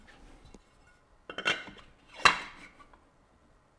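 Hard engine parts being handled and fitted together: a cylinder knocking against the crankcase, with small clicks and two louder clinks, the second the loudest, each ringing briefly.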